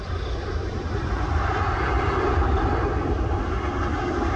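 The four jet engines of a Boeing 747-8 freighter on landing make a steady rushing noise that builds in loudness over the seconds as the aircraft touches down and rolls past.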